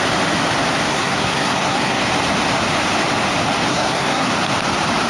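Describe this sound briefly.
Breaking ocean surf from a hurricane swell: a steady, continuous wash of whitewater with no single wave standing out.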